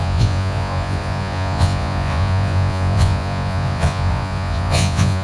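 Volleyball being played in a rally: sharp single smacks of hands and forearms on the ball, about one a second, with two quick ones near the end, over a low steady rumble.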